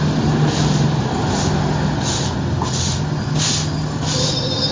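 About six short rustling, scraping noises in a row as sand is scooped and a woven plastic cement sack is handled and filled, over a steady low engine hum.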